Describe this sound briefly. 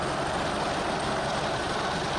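Airbus H125 (AS350 B3e) single-engine helicopter approaching and coming down to a low hover.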